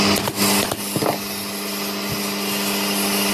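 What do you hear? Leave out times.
Pneumatic brad nailer firing into pine slats: several sharp clacks at irregular intervals, over a steady low hum.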